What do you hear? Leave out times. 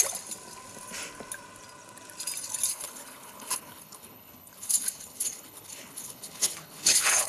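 Water splashing as a hooked rainbow trout thrashes at the surface beside the boat and is worked into a landing net: a handful of separate splashes.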